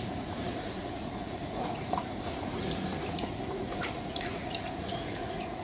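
Small drips and splashes of water as a wooden slingshot frame is rinsed by hand in a basin of water and lifted out, a few short ticks mostly in the middle, over a faint steady hum.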